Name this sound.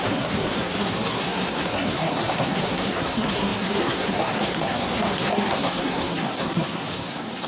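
stream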